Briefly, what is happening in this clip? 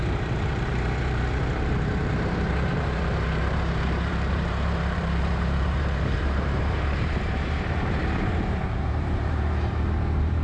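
Motorcycle engine running steadily on the move.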